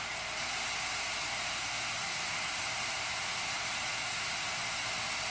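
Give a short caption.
Homemade vibrating topsoil screener running.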